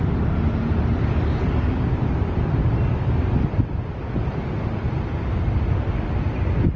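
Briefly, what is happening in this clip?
Steady outdoor rumble of wind on the microphone and road traffic.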